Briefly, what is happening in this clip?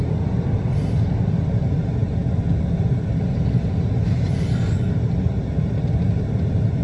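Fireworks going off in the distance.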